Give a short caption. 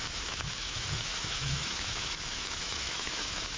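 Masala-coated Indian mackerel (ayala) sizzling steadily on a hot flat iron griddle.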